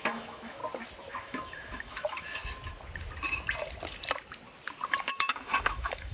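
A metal ladle scooping beef-hoof soup from a large aluminium pot and pouring it into a ceramic bowl. Broth splashes and drips, with light clinks of the ladle against the pot and bowl, busiest about three to five seconds in.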